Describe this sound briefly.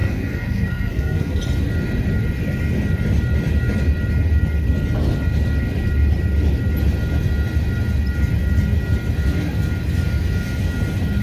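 Freight train of Herzog hopper cars rolling steadily past, wheels on the rails making a continuous low rumble.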